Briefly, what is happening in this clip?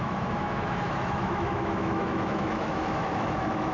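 Highway traffic going by close at hand.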